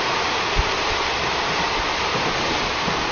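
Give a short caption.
Steady rushing rumble of an SPK32700-series ordinary passenger coach running on rails at about 60 km/h, most likely inside a tunnel.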